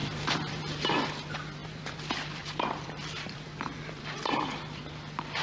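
Tennis rally on a clay court: sharp racket strikes and ball bounces trading back and forth, about one every half second to second. A steady low hum runs underneath.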